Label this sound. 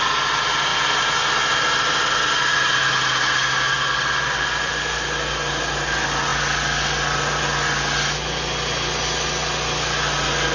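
belt grinder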